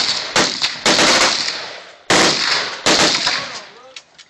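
Gunfire at a shooting range: five loud reports or bursts of shots, the first three in quick succession and two more over a second later. Each one trails off in a long echo.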